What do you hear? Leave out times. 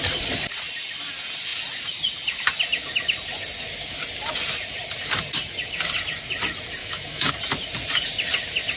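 Scattered light knocks and clicks of split bamboo slats being handled and set into a bamboo fence, over a faint steady chirring of insects.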